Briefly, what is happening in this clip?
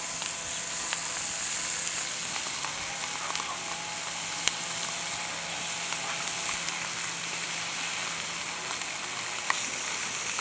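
Whole mackerel sizzling as they are laid one by one on a salt-covered iron disc over a wood fire.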